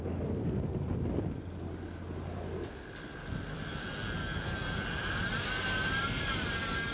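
Boat engine running under wind and water noise. About two and a half seconds in, a high wavering whine sets in and grows louder: a big-game trolling reel's drag screaming as a marlin takes line.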